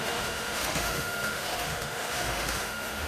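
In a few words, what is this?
vacuum cleaner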